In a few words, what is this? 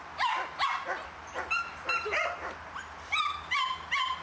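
dog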